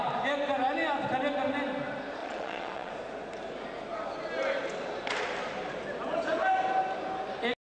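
Men's voices calling and talking over one another in a large hall, with one sharp smack a little past the middle. The sound cuts out abruptly at the very end.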